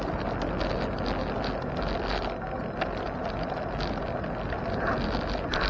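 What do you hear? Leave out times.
Steady rush of wind on the microphone, with the tyre and road noise of a bicycle being ridden.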